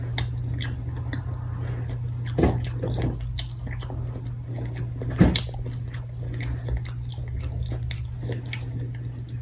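Soft chewing and biting of a chicken wing, with many small mouth clicks and two louder bites about two and a half and five and a half seconds in, over a steady low hum.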